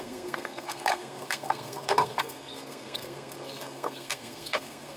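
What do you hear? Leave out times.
Handheld power drill boring pilot holes in the top panel of a subwoofer enclosure: several short trigger bursts.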